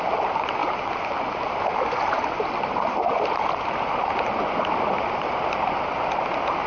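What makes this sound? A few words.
kayak paddling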